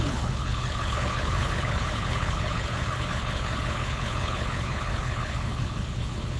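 Idling engine: a steady low rumble with a faint, even whine above it.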